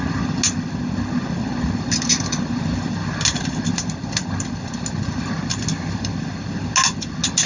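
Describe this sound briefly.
Sharp clicks from a torque wrench tightening the crankshaft main cap bolts in sequence. A few scattered clicks come first.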